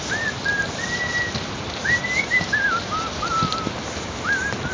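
Someone whistling a slow run of clear, gliding notes that mostly step down in pitch, with short gaps between phrases.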